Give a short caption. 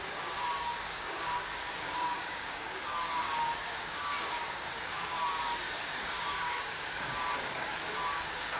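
Loud, steady machinery noise in a woodworking workshop, running evenly throughout with a high-pitched whine.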